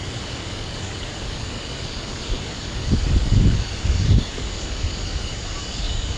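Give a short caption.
Steady chorus of crickets and other insects, trilling on a few high pitches, with a few short, sharp high chirps from a bird.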